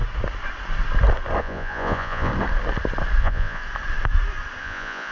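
A rider going down a water slide: rushing water and wind noise on the microphone, with repeated knocks and thumps of the body and camera against the slide.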